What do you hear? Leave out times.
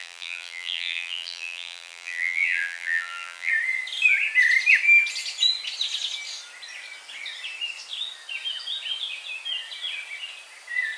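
Birds chirping and calling in bouts of short, quick notes.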